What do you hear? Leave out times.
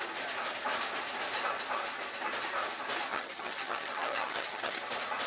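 Old cable haulage system of a mine running as a cart is lowered down the inclined shaft: a steady rushing rattle of the cable and the wheels on the rails, with a faint whine over it.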